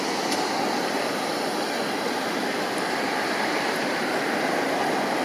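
Steady rushing background noise with no distinct events.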